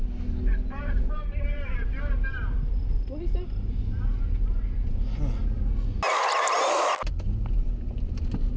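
Car driving, heard from inside the cabin: a steady low engine and road rumble, with muffled voices about a half to two and a half seconds in. About six and a half seconds in, a loud burst of harsh hiss-like noise lasts about a second while the low rumble drops out.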